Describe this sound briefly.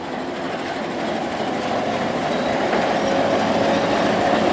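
Diesel locomotive and freight wagons passing close, the engine and rail noise building.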